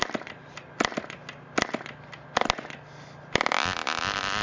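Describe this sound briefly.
1940s Bantam 19 spark-ignition two-stroke model engine being hand-started by flicking its wooden propeller: a series of sharp flicks.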